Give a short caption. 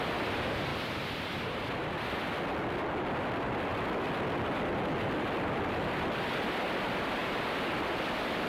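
Loud, steady rush of wind and road noise from a vehicle moving through a road tunnel.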